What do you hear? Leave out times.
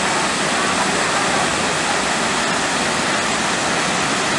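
Steady, even rushing outdoor noise with faint distant voices.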